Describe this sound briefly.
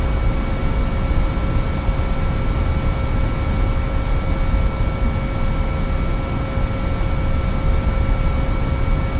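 Binaural-beat track: several steady sine-wave tones, low and high, held unchanging over a constant bed of hiss-like noise.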